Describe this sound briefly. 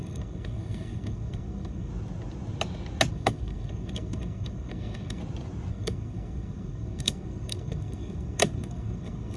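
Sparse small clicks and taps of a precision screwdriver working the screws on a laptop's system board, over a steady low hum.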